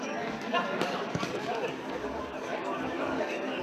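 Spectators chatting close by in an indoor sports hall, with one sharp knock about a second in.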